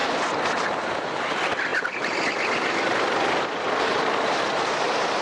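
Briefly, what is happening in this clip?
Racing kart engine running at race pace, its pitch climbing on acceleration and dropping back again several times, with no let-up in the noise.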